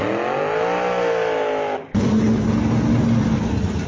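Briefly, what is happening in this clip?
Drag-racing car engines running loud.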